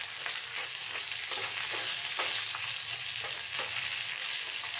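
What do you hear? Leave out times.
Peanuts, dried red chillies, green chillies and curry leaves sizzling in hot oil in a small steel tempering pan, a steady frying hiss. A steel spoon stirs and scrapes against the pan throughout, adding short irregular clicks.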